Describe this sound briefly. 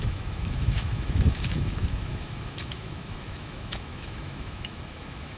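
Turley Model 23 Snake Eater knife chopping and splitting firewood.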